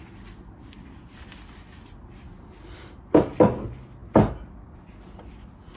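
Heavy cast aluminium bronze pieces, an ingot and a cast disc, set down on a wooden workbench: three sharp knocks about halfway through, two in quick succession and a third just under a second later. Gloves rub and handle the metal before and after.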